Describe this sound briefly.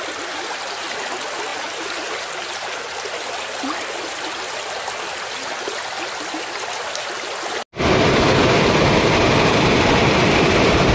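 Steady rush of a waterfall stream.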